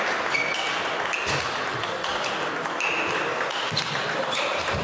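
Table tennis rally: the ball clicks sharply off the rackets and table, a hit roughly every half second to second, each with a short ringing ping, over steady background noise in a large hall.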